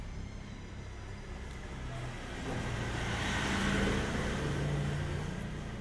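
A motor vehicle going past: a low engine rumble that swells to its loudest a little past the middle, then fades.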